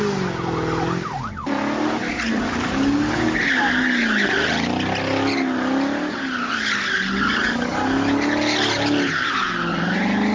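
Car engine revving up and down hard while the tyres squeal and skid through a burnout and donuts. There is a brief break just under one and a half seconds in.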